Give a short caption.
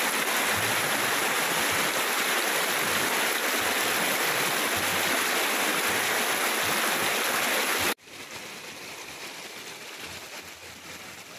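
Shallow river rapids rushing over rocks: a steady wash of water noise.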